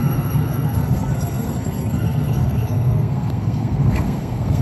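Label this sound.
car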